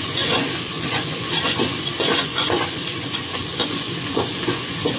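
Sliced onions, green chillies and whole spices sizzling in oil and ghee in a pressure cooker, while a perforated metal spatula scrapes and clinks irregularly against the pot as they are stirred. The onions are being fried until lightly browned, which gives bagara rice its colour.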